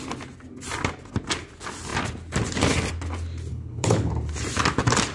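Textbook pages being turned and handled close to the microphone: a run of short paper rustles and flicks.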